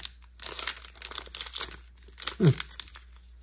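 Foil wrapper of a Pokémon Lost Origin booster pack crinkling and tearing as it is handled and opened, in dense crackly clusters. A brief low falling sound is heard about two and a half seconds in.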